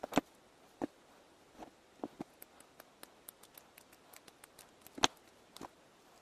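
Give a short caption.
Light clicks and knocks of a small wooden block and plastic parts being handled and set down on a wooden tabletop.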